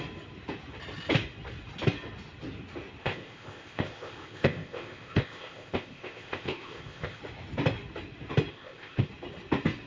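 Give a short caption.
Passenger train coach wheels clicking over rail joints at speed, heard from the open doorway, a quick uneven clickety-clack over a steady rumble. A faint high wheel squeal comes and goes as the train leans through a long curve.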